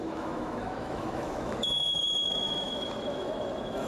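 Referee's whistle: one long, steady, high-pitched blast starting about two seconds in and lasting about two seconds, over the steady noise of an indoor sports hall.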